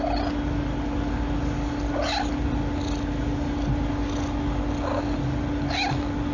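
Newborn kittens mewing: about five short, high-pitched cries spaced a second or two apart.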